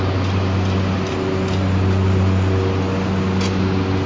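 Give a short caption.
Commercial chili pepper cleaning machine, with screening decks and an air-separation section, running steadily: a loud even mechanical hum over a constant rushing noise.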